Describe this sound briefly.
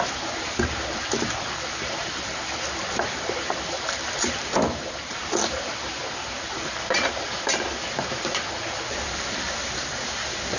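Kitchen work sounds: scattered sharp clicks and clacks of utensils and cookware over a steady hiss.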